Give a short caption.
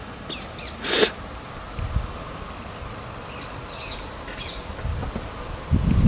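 Forest birds calling, many short high chirps scattered throughout.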